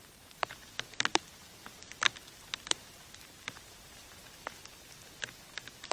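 Scattered water drops tapping close to the microphone: irregular light ticks, one to three a second and unevenly spaced, over a steady faint hiss.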